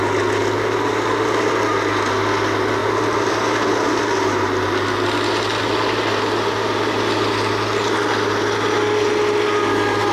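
Forage harvesters chopping standing corn for silage: a steady machinery drone with a held whine, getting a little louder about eight and a half seconds in.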